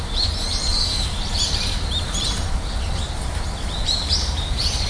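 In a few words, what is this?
bird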